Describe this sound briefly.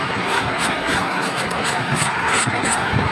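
Green plantain being peeled and cut against a boti blade: faint scraping clicks and a few soft knocks over a steady background hiss.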